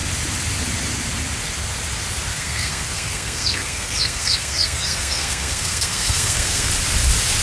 Neuküstrinchen, Deutschland - river Oder bank, reed
at the river Oder, german / polish border, wind in reed
(Sony PCM D50, DPA4060)
Oderaue, Germany